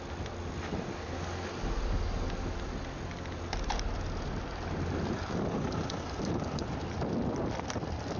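Car driving through town streets, its engine and road noise a steady low rumble heard from inside the cabin, with wind noise on the microphone and a few light clicks.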